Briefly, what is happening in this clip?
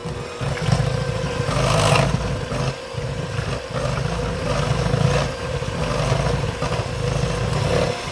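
Electric hand mixer running, its beaters whipping cold whipping cream in a metal bowl toward stiff peaks.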